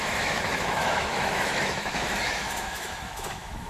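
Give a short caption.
WAP7 electric locomotive and LHB passenger coaches passing at high speed.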